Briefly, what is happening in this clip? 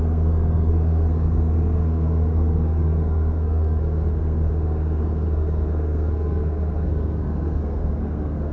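Car driving at a steady speed, heard from inside the cabin.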